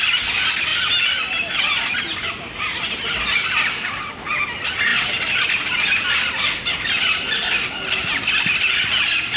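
Parrots squawking without pause, many calls overlapping into one continuous, loud chorus.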